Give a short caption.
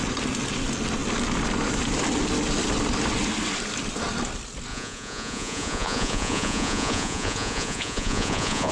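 Mountain bike rolling along a dirt singletrack.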